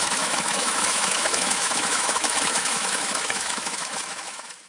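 Water gushing out of a PVC pipe elbow and splashing into muddy ground: a steady rushing that fades and cuts off near the end.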